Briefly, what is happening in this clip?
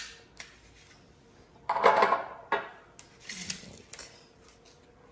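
Glass bottle and other items being moved about on a granite countertop: a few sharp knocks and clicks.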